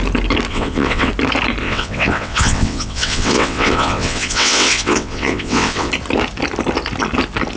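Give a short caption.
Close-miked chewing of raw carabinero shrimp: a dense, irregular run of wet mouth clicks and crunches.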